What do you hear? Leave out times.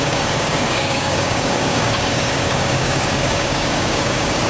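Steady engine and drivetrain noise of a military armoured vehicle heard from inside its cabin, an even roar with a low hum that does not change.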